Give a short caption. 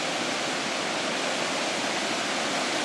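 Pacific surf breaking on a sandy beach: a steady, unbroken rush of waves and foam, with no single crash standing out.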